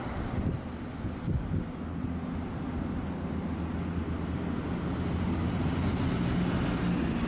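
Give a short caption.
Roadside highway traffic.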